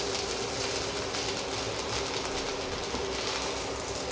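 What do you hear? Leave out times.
Fried rice sizzling in a pan while it is stirred and turned with a wooden spatula, a steady frying hiss with a few sharp knocks of the spatula against the pan.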